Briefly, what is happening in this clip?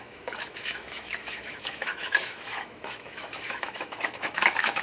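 Metal spoon stirring a thick flour-and-water batter in a stainless steel bowl, clinking against the bowl's side again and again.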